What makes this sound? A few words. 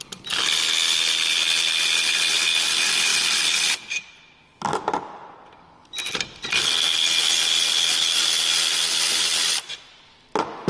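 electric ratchet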